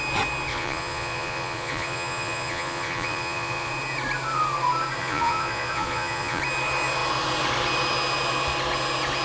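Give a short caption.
3D printer running a print.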